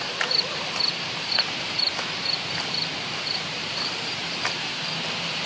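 An insect chirping steadily, short high chirps about twice a second, over a steady outdoor hiss, with a few soft footsteps on a gravel trail.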